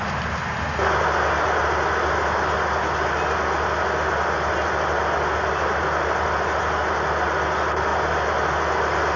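Diesel engines of truck-mounted cranes running steadily: a low hum under a loud, even hiss that steps up louder about half a second in.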